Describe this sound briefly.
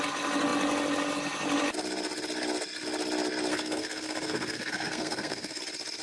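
Milling machine cutting a solid steel block with an indexed insert cutter: a steady motor and spindle whine under the rattling hash of the cut. The sound changes abruptly several times as separate cuts follow one another.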